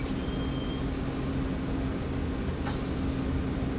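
Steady low electrical hum over hiss, with a few brief faint high tones near the start and a faint click about three seconds in.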